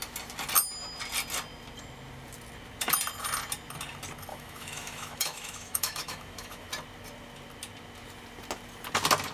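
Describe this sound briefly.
A steel roller chain being handled and fitted around a mini bike's rear sprocket by hand: irregular metallic clinks and rattles, in a few short flurries with quieter gaps between.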